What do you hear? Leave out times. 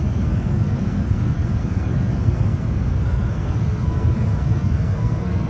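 Steady low rumble of airflow and engines inside the cabin of a Boeing 787-10 airliner descending to land.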